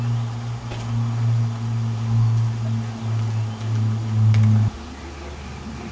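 A low, steady hum that cuts off suddenly about five seconds in.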